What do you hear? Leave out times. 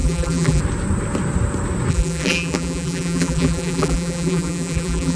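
Baseball smacking into a leather glove during a game of catch.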